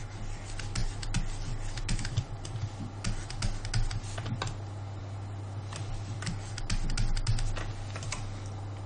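Irregular clicks and taps from a computer mouse and keyboard while sculpting in Blender, over a steady low hum.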